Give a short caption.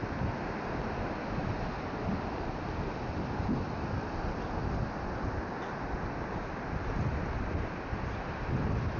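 Surf breaking on a sandy beach with wind buffeting the microphone in gusts.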